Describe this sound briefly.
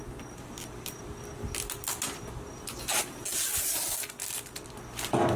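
Cardboard mailing tube being cut open with a knife: scattered clicks and scrapes of the blade on packing tape and cardboard.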